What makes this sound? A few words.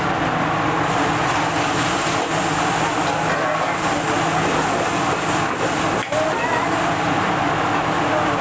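wok burner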